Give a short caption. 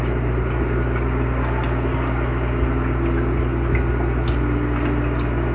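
A steady low hum with faint small drips and ticks of water over it, typical of a running fish tank.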